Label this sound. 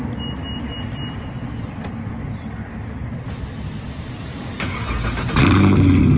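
car engine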